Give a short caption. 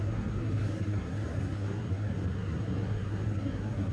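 Steady low machine hum with faint steady tones above it, with a few faint soft ticks scattered through.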